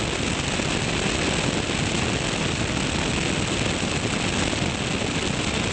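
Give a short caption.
Light aircraft in steady cruise flight: a Tecnam P2002 Sierra's engine and propeller drone under a rush of airflow past a camera mounted beneath the wing, with a thin, steady high whine over it.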